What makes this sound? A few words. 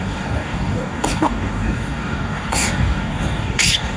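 baby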